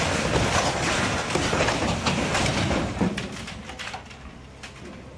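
Hydraulic grab crane crushing the cab of a Ford pick-up truck: a dense crunching and cracking of bending metal and glass for about four seconds, ending in a knock, over the crane's engine running. Then the grab lifts clear and the noise drops to the engine and a few scattered clicks.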